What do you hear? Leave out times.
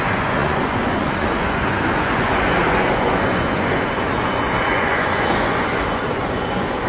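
Boeing 787 airliner's turbofan engines at takeoff thrust during the takeoff roll.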